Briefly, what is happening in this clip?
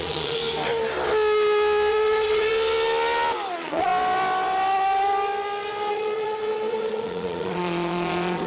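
Racing car engines at high revs, their pitch climbing and falling repeatedly as they change gear, several engines overlapping.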